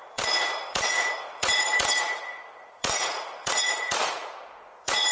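Stoeger STR-9C 9mm compact pistol fired eight times at a steady pace, about one to two shots a second. Each shot is followed by the ringing clang of a struck steel target.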